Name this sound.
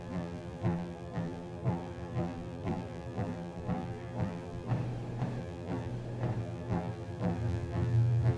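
treadmill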